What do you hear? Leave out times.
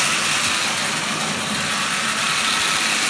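Prewar Lionel O gauge tinplate train, a small locomotive pulling lithographed passenger cars, running steadily on three-rail track with a motor whir and wheel rattle.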